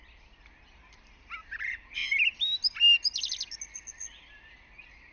Brno, Lužánky - park ambience
04:30 Brno, Lužánky
(remote microphone: AOM5024/ IQAudio/ RasPi2)
Jihomoravský kraj, Jihovýchod, Česko